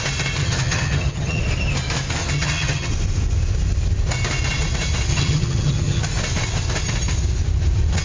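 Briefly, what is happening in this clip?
Freight cars (covered hoppers and gondolas) rolling past and clattering over a railroad diamond crossing: a steady rumble with repeated clicks as the wheels strike the crossing.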